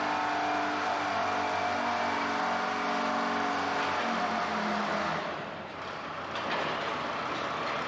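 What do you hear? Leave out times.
Diesel engine running steadily, its pitch shifting down and up in steps a few times.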